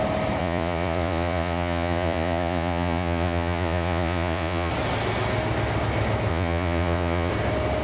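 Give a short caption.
NIR 111 Class GM diesel locomotive hauling a train of ballast hopper wagons past: the deep throb of its diesel engine over the rumble and rattle of the wagons' wheels on the rails.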